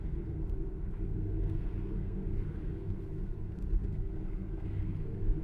Le Grand Port, Aix-les-Bains, France - Anémomètre
ZoomH4npro contre le mat qui porte l'anémomètre de mesure de la vitesse du vent sur le lac du Bourget.
France métropolitaine, France, 25 August 2022